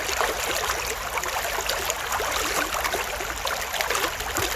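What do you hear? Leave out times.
Shallow stream running over stones and riffles, a steady rushing and trickling, with a low steady rumble underneath.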